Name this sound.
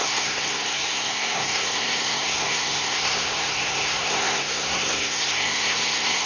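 plasma cutter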